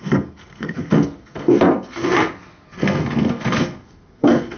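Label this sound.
floor tiles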